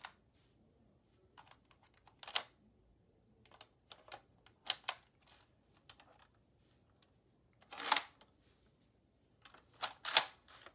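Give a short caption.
Plastic clicks and snaps from a LEGO AUG replica gun's mechanism being worked by hand. Light scattered clicks come first.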